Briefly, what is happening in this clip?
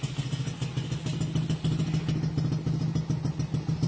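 Neptune 125 underbone motorcycle's engine running through a chrome aftermarket exhaust, holding a steady, fast idle.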